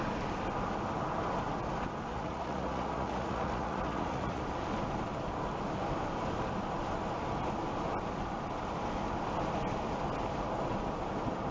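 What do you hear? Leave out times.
Steady road and wind noise from a car driving at highway speed, a continuous low rumble with no breaks.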